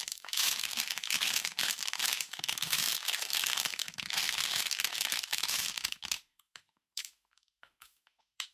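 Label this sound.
plastic bag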